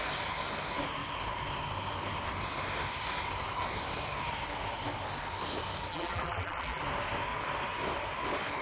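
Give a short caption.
JPT 1800-watt electric pressure washer running steadily, its motor humming under the hiss of the water jet as it rinses foam off a car's painted bodywork.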